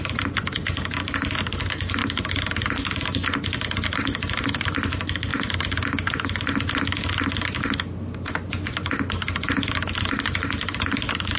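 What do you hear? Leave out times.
Continuous fast typing on a Matrix Lab Navi mechanical keyboard with Cherry Hyperglide MX Black linear switches, GMK keycaps, a full aluminium plate and no foam: a dense stream of key clacks.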